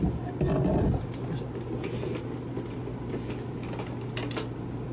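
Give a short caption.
Handling noises beside a steel exam table.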